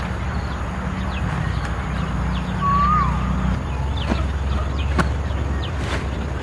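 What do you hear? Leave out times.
Outdoor garden ambience: scattered short bird chirps over a faint, steady low rumble.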